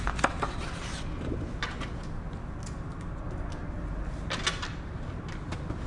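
Desk handling sounds: paper rustling and small clicks and knocks as a sheet of paper is laid down and a pen is picked up, coming in a few short bursts with the sharpest click about half a second in, over a steady low room hum.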